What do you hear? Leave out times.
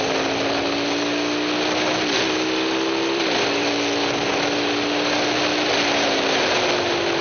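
Moto Morini 350 V-twin four-stroke engine running hard at racing revs. Its pitch rises and falls through gear changes and corners, with brief dips at the shifts several times.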